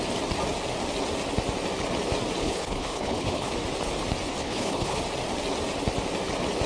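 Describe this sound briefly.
Steady rain falling, a dense even hiss.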